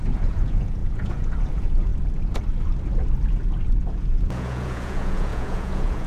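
Motorboat engine running while the boat is underway, with heavy wind rumble on the microphone. About two-thirds of the way through, the sound changes abruptly to a steadier, more even engine hum.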